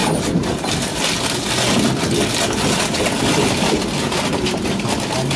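Rhein-Ruhr Express electric train running, heard from inside the carriage: a steady running noise with frequent irregular clicks and rattles.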